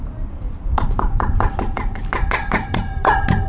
Taka-Töölö, Helsinki, Finland - Playing Sibelius Monument with hands
Binaural recordings. I suggest to listen with headphones and to turn up the volume.
Here I'm doing some "sound-tests" with Sibelius' monument. It's like a giant organ made with cylindrical metallic tubes, but it sounds good.
Recordings made with a Tascam DR-05 / by Lorenzo Minneci